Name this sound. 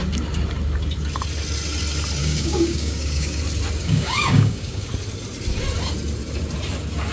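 room tone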